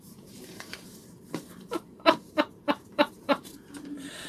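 A person laughing in a run of about seven short chuckles, with light paper rustling as a cut-paper snowflake is unfolded.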